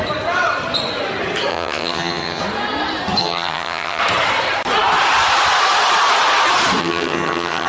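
Crowd sound in a school gym during a basketball game: spectators talking and calling out, with a basketball being dribbled on the hardwood court. The crowd gets louder about four and a half seconds in.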